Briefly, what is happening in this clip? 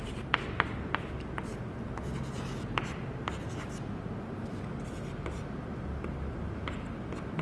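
Chalk writing on a blackboard.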